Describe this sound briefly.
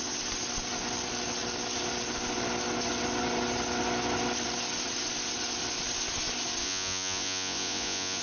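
Hammer mill running loud and steady while crushing palm kernel shell.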